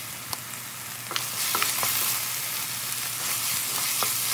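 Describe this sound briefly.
Chopped onions dropping into a glass blender jar with light clicks and taps.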